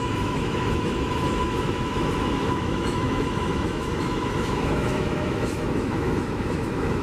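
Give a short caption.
New York City Subway 7 train pulling out of an elevated station, its cars rumbling and clattering over the elevated track.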